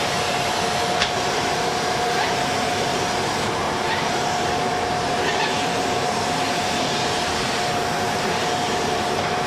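Canister vacuum cleaner running steadily, a constant whine over its rushing air noise, as its wand is worked over the floor.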